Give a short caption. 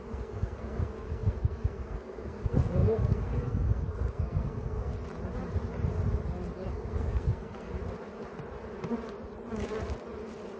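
Honeybees buzzing steadily around an opened hive, an even drone over an uneven low rumble.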